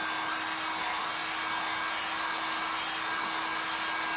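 Handheld electric heat gun blowing hot air steadily, a constant rushing whirr with a steady motor hum, force-drying fresh touch-up paint on a car panel.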